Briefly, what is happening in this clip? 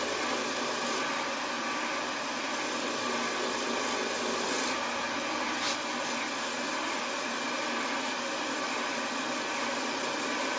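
Record Power DML305 variable-speed woodturning lathe running steadily at about 1200 RPM, a constant motor whirr, while a friction-polish cloth is held against the spinning bowl.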